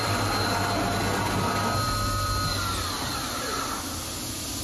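Hwacheon Sirius 550 CNC vertical machining center running its axis moves: a steady machine hum with a thin servo whine that slides down in pitch about three seconds in as the move slows, the sound easing off toward the end.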